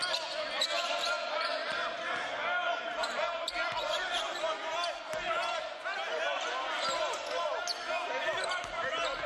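Many basketball sneakers squeaking on a hardwood gym floor in quick, overlapping high chirps, with a basketball bouncing now and then.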